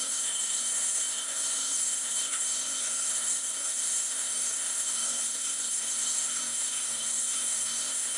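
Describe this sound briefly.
Belt grinder running with a 120-grit ceramic belt grinding the edge of a hardened steel hatchet head against the contact wheel: a steady high hiss over the machine's steady hum. This is the final grinding after heat treatment.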